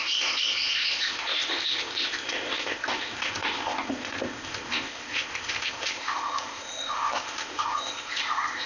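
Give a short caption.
Egg frying in ghee in a nonstick pan.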